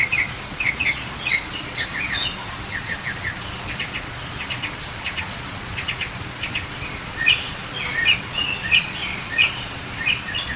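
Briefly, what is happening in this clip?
Songbirds chirping and singing faintly, many short repeated chirps throughout.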